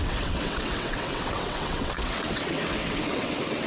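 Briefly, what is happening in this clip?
Mountain stream rushing over rocks.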